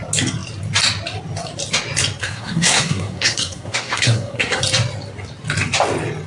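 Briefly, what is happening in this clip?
Eating by hand: fingers squishing and mixing biryani rice on a plate, with chewing and lip-smacking, in many short, irregular wet smacks and clicks over a faint low hum.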